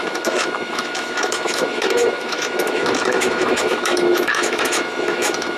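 Light, irregular taps, clicks and scrapes of a narrow hand chisel working at the wooden dovetail sockets, with a couple of sharper ticks a little past the middle.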